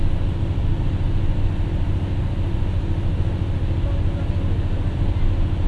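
Ibara Railway IRT355 diesel railcar running, heard from inside the passenger cabin: a steady low rumble of the diesel engine and the wheels on the rails.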